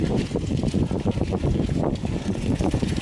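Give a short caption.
Wind buffeting the microphone while a mountain bike rides over a bumpy dirt trail, with constant rattling knocks from the bike jolting over the ground.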